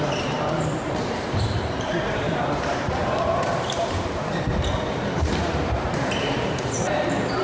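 Thuds of players' feet and kicks during a shuttlecock-kicking rally on a sports-hall floor, a few sharp ones about four and a half to five and a half seconds in. Under them is the chatter of players and spectators, echoing in the large hall.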